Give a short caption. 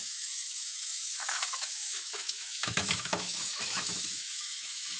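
A steady hiss with scattered clinks and knocks of kitchenware being handled.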